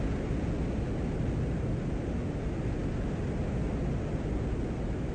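Audio from a 1982 Soviet Venera lander's microphone on the surface of Venus: a steady, low rumbling noise with a hiss over it.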